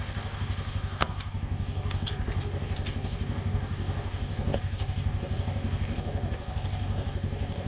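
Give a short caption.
Kawasaki Prairie 300 ATV's single-cylinder four-stroke engine idling steadily.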